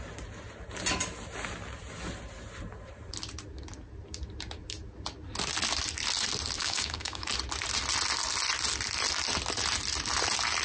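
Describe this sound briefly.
Plastic overwrap of a microwave popcorn bag being crinkled and torn open by hand.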